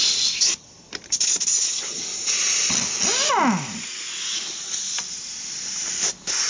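Pneumatic impact wrench on an air line, hissing as its trigger is worked on the transfer-box bolts, with a falling whine about halfway through as the motor spins down. The hiss drops out briefly twice when the trigger is let go.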